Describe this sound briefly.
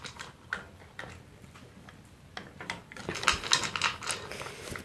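Dog eating its breakfast from a bowl.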